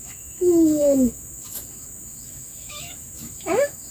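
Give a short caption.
Steady high-pitched chorus of forest insects.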